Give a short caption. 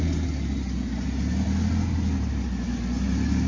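Twin-turbo Dodge Viper V10 idling steadily on its first run, its throttle blipped by hand at the throttle body.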